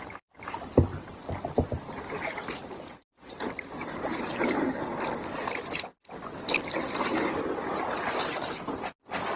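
Water sloshing and splashing in a wooden gold pan (dulang) as black sand is washed down, with a couple of sharp knocks about half a second in. The sound is broken by four brief dropouts into silence.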